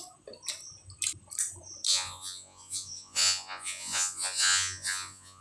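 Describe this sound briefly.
Close-up eating sounds of two people eating luchi with curry by hand: wet chewing and lip-smacking, fingers tearing the fried bread, with a few sharper clicks scattered through.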